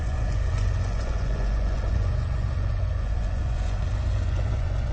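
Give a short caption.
Case Puma tractor engine and the Grimme SE 150/170-60 two-row potato harvester it drives, running steadily with a deep hum as the harvester's bunker unloads.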